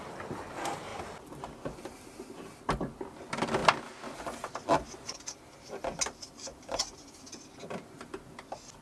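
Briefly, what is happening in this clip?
Scattered clicks, knocks and rustling of hands working a brass hose tail and T-piece fitting on a boat's water-system plumbing, with PTFE tape handled.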